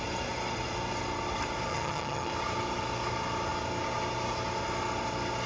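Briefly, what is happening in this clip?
Steady mechanical hum with a constant high whine from equipment running at an air-cooled chiller whose compressors are idle, waiting for load.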